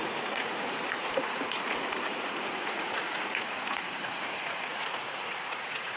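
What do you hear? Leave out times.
Forest ambience: a steady high drone of insects, with scattered light clicks throughout.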